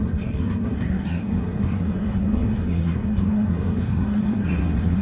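Steady low motor drone with faint, short bird chirps scattered through.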